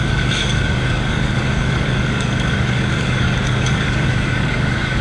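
Crossjet ride-on mower's engine running steadily at a distance as the mower drives across the field, a low hum with a higher steady whine above it. A short sharp click comes about half a second in.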